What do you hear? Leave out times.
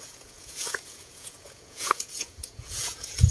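Footsteps crunching and rustling through dry fallen leaves and long grass in an irregular walking rhythm, with a couple of heavier thuds.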